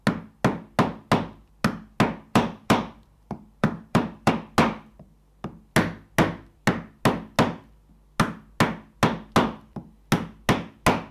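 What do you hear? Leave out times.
Mallet striking a Lekoza stitching chisel, driving its prongs through leather to punch stitching holes.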